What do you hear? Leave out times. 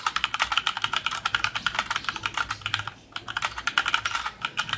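Fast, continuous typing on a Rantopad MXX tenkeyless mechanical keyboard with tactile Cherry MX Brown switches: a rapid stream of keystroke clacks with a few brief pauses between bursts.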